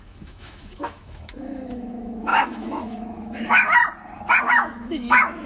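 Small dogs growling low and steadily, with sharp barks breaking in about half a dozen times.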